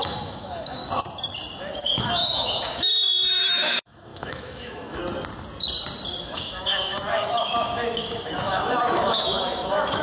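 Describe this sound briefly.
Basketball being dribbled on a hardwood gym floor during play, the bounces echoing in a large gym, with indistinct voices of players and spectators.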